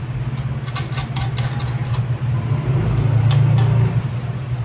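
Small metallic clicks and taps of a chrome wire dish rack's parts as it is handled and fitted together, in a cluster about a second in and again a few times past the middle, over a steady low hum.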